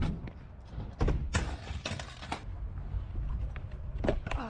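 Pro scooter riding on concrete skatepark ramps: repeated sharp clacks and knocks of the wheels and deck over a low rumble, with a dense burst of clattering and scraping about one and a half seconds in.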